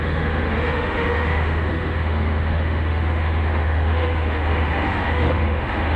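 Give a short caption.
A UVZ EO-5126 crawler excavator's diesel engine runs steadily with a deep drone as the excavator tracks up onto a lowboy trailer. A few faint clicks sound over it.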